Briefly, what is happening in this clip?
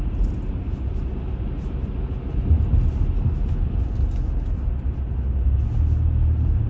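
Car cabin noise while driving: a steady low rumble of engine and tyres on the road.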